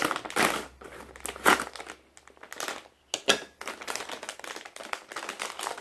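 A foil-lined plastic chip bag crinkling as it is slit with a knife and pulled open by hand, in uneven bursts with a few louder crackles about one, two and nearly three and a half seconds in.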